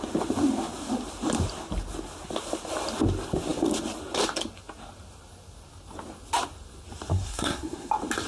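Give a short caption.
Shoe polishing: a continuous run of rubbing strokes on leather shoes, scattered with small clicks and taps.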